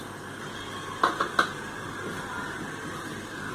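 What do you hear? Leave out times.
A spoon clinking lightly against a stainless steel bowl as paste is added to beaten egg.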